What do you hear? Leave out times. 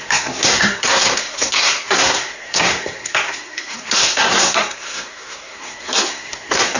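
Wooden kitchen cabinet parts being wrenched, cracked and pulled off the wall by hand during demolition: irregular bursts of knocks, cracks and thuds, with short quieter pauses.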